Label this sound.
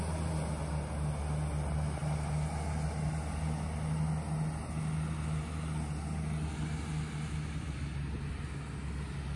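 wheel loader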